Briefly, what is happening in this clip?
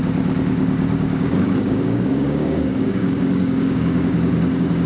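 Suzuki GS550 air-cooled inline-four motorcycle engine idling steadily.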